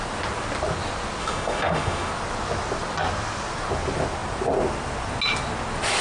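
A few faint, separate clicks and creaks from a 3/4-inch NPT pipe tap being turned with a crescent wrench, cutting threads into the drilled hole in a plastic rain barrel's wall. A short rustle comes near the end.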